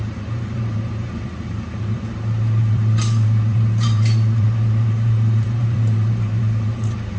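A steady low hum with two light metallic clinks of kitchenware about two and a half and three and a half seconds in, followed by a few fainter ticks.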